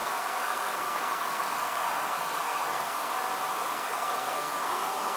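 Steady rolling noise of a long model freight train passing close by, its wheels running on the rails, with a faint steady whine.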